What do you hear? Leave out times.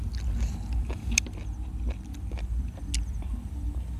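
Close-up chewing and crunching of spicy golden apple snail salad eaten with sticky rice, with several sharp crunches or clicks, over a steady low rumble.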